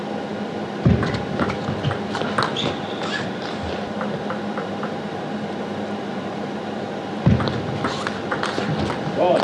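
Two table tennis rallies: each opens with a sharp thud, about a second in and again about seven and a half seconds in, followed by a run of light clicks of the ball off rackets and table. A steady arena hum lies under both.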